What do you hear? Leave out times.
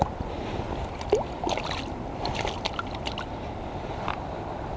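Shallow stream water running steadily, with a scatter of small splashes and sloshes as hands handle a small steelhead in the water.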